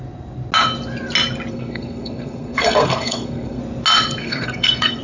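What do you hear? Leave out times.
Water poured from a ceramic bowl into a pressure cooker full of washed rice and moong dal, in several short splashes.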